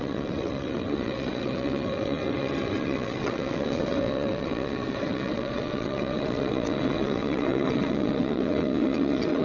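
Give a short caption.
Ride-on backyard miniature railway train rolling along steel track, its wheels running and clattering on the rails without a break.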